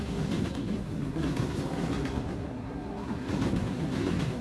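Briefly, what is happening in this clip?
Diesel freight locomotive air horn.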